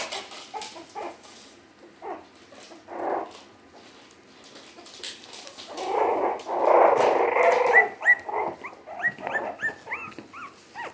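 Three-week-old Jack Russell terrier mix puppies whimpering and squabbling: a louder rough stretch of growly scuffling about halfway through, then a run of short, high squeaks and yips.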